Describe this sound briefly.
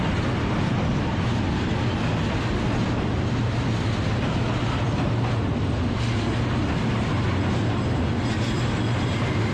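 Freight train of boxcars and container flat wagons passing at close range, a continuous loud rolling noise with a steady low hum underneath.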